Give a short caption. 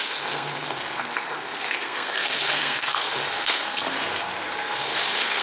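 Keerai vada (urad dal and drumstick-leaf fritters) deep frying in hot oil, just dropped in: a steady sizzle with scattered sharp crackles, swelling a few times.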